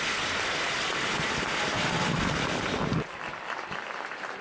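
Crowd applauding in dense clapping, which drops off abruptly about three seconds in to a thinner patter of claps.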